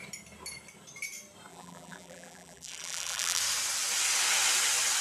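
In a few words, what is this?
sizzling pan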